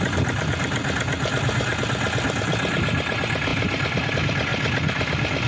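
Small fishing boat's engine idling, faint and steady with a fast, even pulse.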